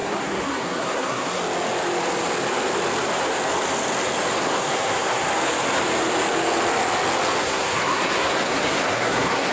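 A pack of dirt-track stock cars racing together under power, their engines making a dense, rasping mass of sound that grows steadily louder.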